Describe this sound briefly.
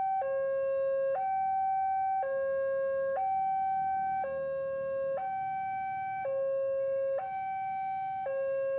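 Railway level-crossing warning alarm sounding a loud two-tone signal, alternating evenly between a higher and a lower tone, which warns that a train is approaching.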